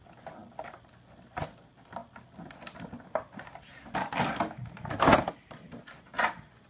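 Clear plastic blister packaging being handled, with irregular light clicks and crackles that are loudest about five seconds in.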